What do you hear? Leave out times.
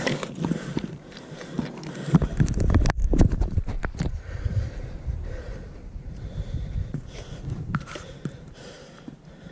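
Close handling noise at an ice-fishing hole: rustling clothing, scraping and crunching on snow and ice, and a few sniffs and breaths.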